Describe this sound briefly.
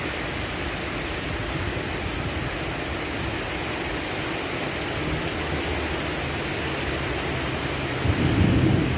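Heavy rain falling steadily.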